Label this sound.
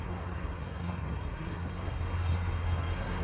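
traffic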